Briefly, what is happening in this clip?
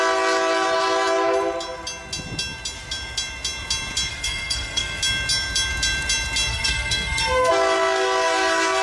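Norfolk Southern freight train's diesel locomotive horn sounding the grade-crossing signal, long, long, short, long, as the locomotives reach the crossing. A crossing signal bell dings steadily underneath, along with the low rumble of the locomotives.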